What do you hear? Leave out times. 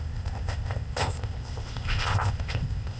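Glossy pages of a large softcover rulebook being handled and turned.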